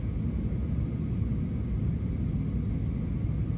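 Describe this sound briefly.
Steady cabin noise of a jet airliner on its landing approach: engine and airflow rumble heard through the fuselage.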